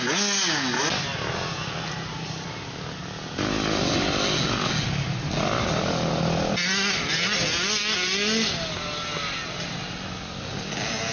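Dirt bike engines revving, the pitch swinging up and down with the throttle, with a few abrupt changes in level and tone.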